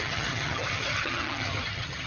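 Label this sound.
waves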